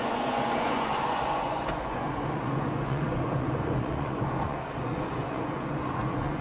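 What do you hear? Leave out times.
A car on the move in city traffic: a steady low engine and tyre rumble.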